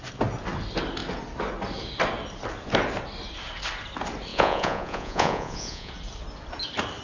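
Film soundtrack played through a video-call screen share: a man's running footsteps, a string of irregular knocks and thuds.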